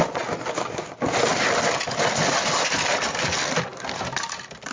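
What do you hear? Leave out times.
A LEGO set's cardboard box being opened and its contents pulled out: cardboard rustling and plastic bags of bricks crinkling and rattling. The contents are packed tight.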